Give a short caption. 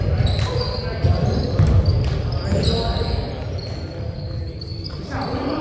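A basketball being dribbled and bouncing on a hardwood gym floor, many sharp thuds echoing in a large gymnasium, over players' voices calling out.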